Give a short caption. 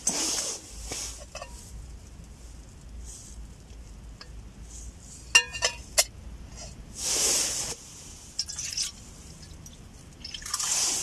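Camping cookware being handled: rustling swishes and sharp clicks as a small gas stove and aluminium pot are set up, with brief metallic clinks.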